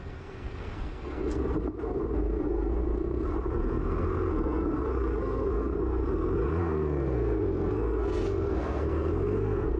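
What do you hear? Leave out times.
Dirt bike engine running hard under throttle during a cross-country race.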